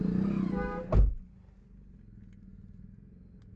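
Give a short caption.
Car cabin noise over a low hum from the idling Maruti Suzuki Ertiga.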